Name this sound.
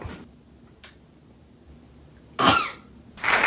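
applause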